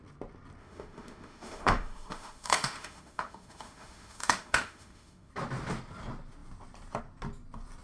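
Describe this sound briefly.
A cardboard hobby box of hockey cards being opened and handled, with the small inner boxes pulled out and set down: scattered sharp clicks and taps of cardboard, with short stretches of rustling and tearing of packaging.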